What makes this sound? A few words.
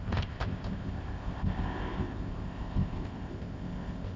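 engine starter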